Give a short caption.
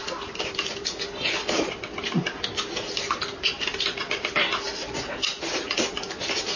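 A metal spoon clinking and scraping against a glass mug as a drink is stirred, with many small taps and clicks, alongside roast chicken being torn apart by hand and eaten. A faint steady hum runs underneath.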